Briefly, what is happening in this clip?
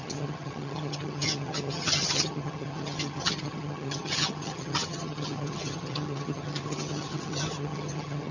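Aluminium foil crinkling as a wrapped sandwich is handled, in scattered short crackles, over a steady low electrical hum.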